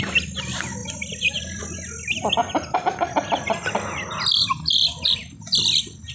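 Chicks peeping in short high chirps among a flock of chickens, with a quick run of about a dozen clucks about two and a half seconds in. The loudest sounds are a few sharp high peeps about four and a half seconds in.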